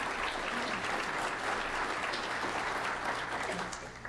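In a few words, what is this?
applause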